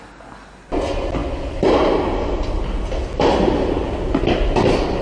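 Tennis ball being struck by rackets and bouncing on an indoor court, four sharp pops that echo through a large hall, starting after a quiet first second.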